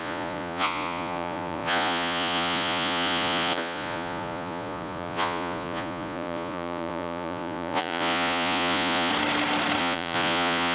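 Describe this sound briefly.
WMW BS 63 pillar drill with a multi-spindle drilling head running under power.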